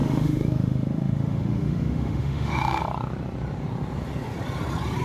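Small commuter motorcycle engine running at low speed, heard from the rider's seat, easing off about halfway through as the bike slows to park. A short high-pitched note sounds about three seconds in.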